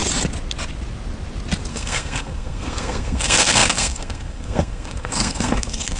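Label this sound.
plastic bag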